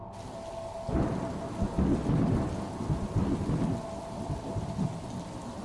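Rain hissing steadily, with a rumble of thunder that breaks about half a second in, rolls for a few seconds and slowly dies away. A faint steady hum runs underneath.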